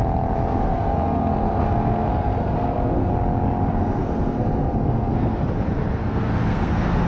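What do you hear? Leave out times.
Yamaha MT-07's 689 cc parallel-twin engine pulling at a steady highway cruise, mixed with heavy wind rush on the microphone. The engine note drifts gently.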